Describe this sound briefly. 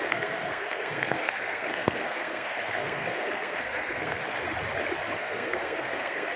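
Steady rush of a shallow, rocky river flowing over stones, an even hiss of water that does not change.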